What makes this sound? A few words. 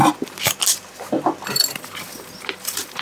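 kitchen utensils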